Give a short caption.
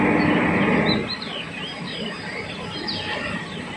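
Birds chirping and calling, short rising and falling notes.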